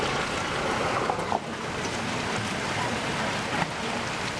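Steady rain falling, with the low engine sound of a 4x4 jeep fading away at the start as it drives off down a wet dirt track.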